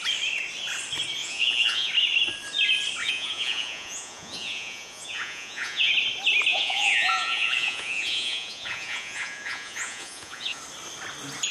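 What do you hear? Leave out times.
A dense chorus of many forest birds chirping and twittering together, with a steady high-pitched tone behind it and now and then a short, clear whistled note from another bird.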